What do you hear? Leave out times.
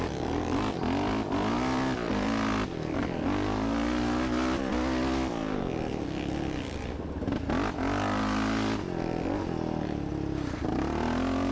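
Yamaha Raptor 700 sport ATV's single-cylinder four-stroke engine running hard on a dirt trail, its revs rising and falling over and over with the throttle. Clatter and scraping from the quad over the rough trail come through underneath.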